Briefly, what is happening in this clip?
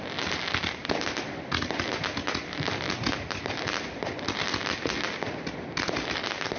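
Fireworks going off without a break: a dense, rapid crackle of many small bangs and cracks, like firecrackers or a crackling battery.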